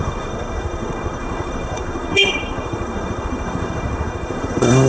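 Sinnis Hoodlum 125cc single-cylinder motorcycle engine ticking over, with one short, loud horn toot about halfway through and a burst of rushing noise near the end.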